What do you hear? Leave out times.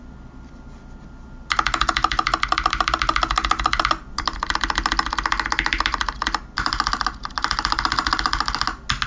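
Fast typing on a mechanical keyboard with unlubed Akko CS Ocean Blue tactile switches and Tai-Hao keycaps.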